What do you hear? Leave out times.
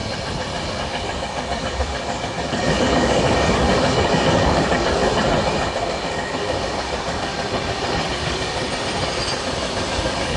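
Passenger express train running at speed, heard from inside a coach: a steady rumble and rush of the wheels on the rails.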